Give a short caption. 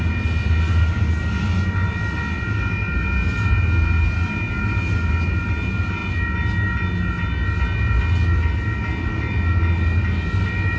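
Freight train cars rolling past: a steady, loud low rumble of steel wheels on rail.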